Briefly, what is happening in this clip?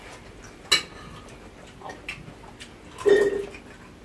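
Cutlery clicking and clinking against plates and glass serving dishes as people eat.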